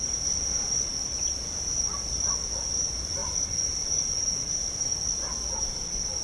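Crickets chirring in a steady, unbroken high-pitched drone.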